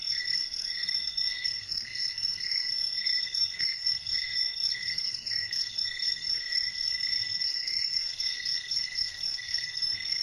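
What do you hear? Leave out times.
Chorus of night insects chirping steadily.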